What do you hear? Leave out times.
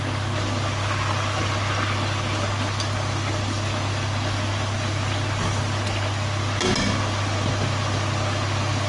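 Quail frying in hot oil in a pot: a steady sizzle under a constant low hum, with a few clicks of metal tongs against the pot.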